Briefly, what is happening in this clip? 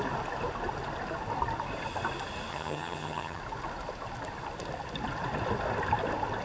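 Underwater scuba breathing through a regulator.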